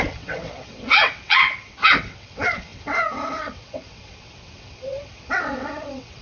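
Cairn terrier puppies yapping: a quick run of short, high-pitched yips and barks, then one longer yelp after a brief pause.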